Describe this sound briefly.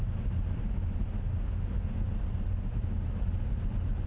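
A ferry's diesel engines and funnel exhaust running with a steady low drone, heard from the open upper deck.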